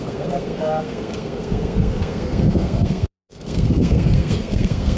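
Wind buffeting the microphone: an uneven low rumbling that gusts louder in the second half. It cuts out completely for a moment about two-thirds of the way through.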